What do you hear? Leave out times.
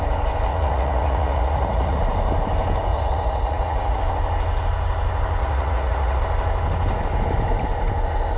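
Underwater, a steady mechanical hum from the propeller-polishing machine running.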